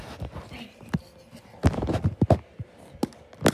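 Handling noise of a phone being carried and moved by hand: a run of irregular knocks and thuds with rubbing against the microphone.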